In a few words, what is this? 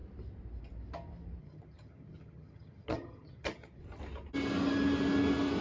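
shop vacuum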